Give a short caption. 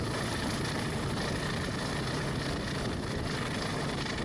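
Pair of English Electric Class 20 diesel locomotives working hard, pulling away under full power, heard from a carriage window.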